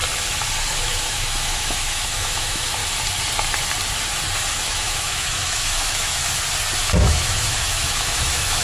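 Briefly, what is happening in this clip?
Chopped onions sizzling in oil in a stainless steel pan, being sautéed as the base of a filling, while a spatula stirs and scrapes against the pan with frequent small clicks.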